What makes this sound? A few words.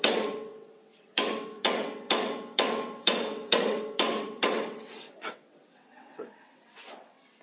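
hammer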